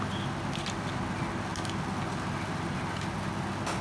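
A few faint, scattered clicks of a telescopic carbon fishing rod's metal line guides and tip section being handled, over a steady low background hum.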